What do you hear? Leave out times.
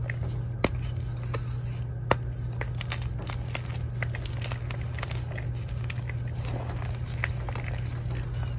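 Blocks of dyed gym chalk being crushed and crumbled by hand in a bowl: soft gritty crunching and crumbling, with scattered sharp snaps as pieces break off. A steady low hum runs underneath.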